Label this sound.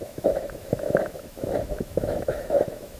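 footsteps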